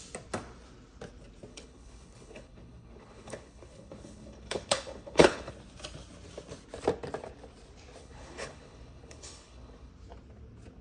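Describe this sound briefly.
Cardboard CPU retail box being cut open with a folding pocket knife and its flaps lifted: scattered sharp clicks and taps over soft cardboard scraping and rustling.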